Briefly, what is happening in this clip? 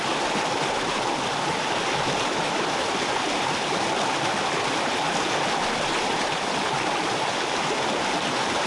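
Fast rainforest stream rushing over rocks in a steady, loud wash of water noise.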